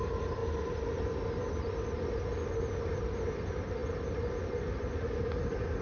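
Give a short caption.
Small coal-fired live-steam locomotive boiler being fired up to raise steam, giving a steady whistling hum over a low rumble.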